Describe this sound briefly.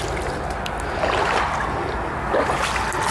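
Footsteps through dead grass and waterlogged ground.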